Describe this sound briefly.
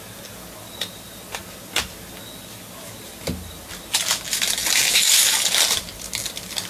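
A few soft clicks.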